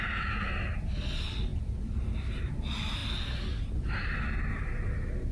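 A man breathing slowly and deeply while holding a yoga stretch: a series of long inhales and exhales of about a second each, over a low steady room hum. Near the end there is a brief vocal sound, falling in pitch.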